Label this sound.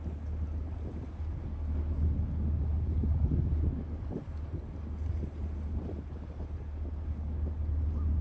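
ship engine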